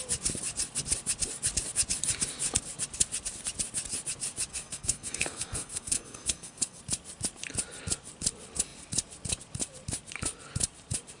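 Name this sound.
finger rubbing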